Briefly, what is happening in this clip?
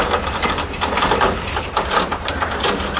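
Irregular clanks and knocks of boots and hands on a combine's steel access ladder and grab rails as a man climbs it.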